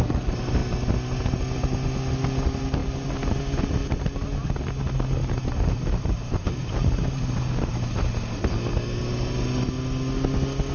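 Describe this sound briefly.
Sport motorcycle's engine running under way, the revs climbing slowly and dropping back a few times, with wind noise on the microphone.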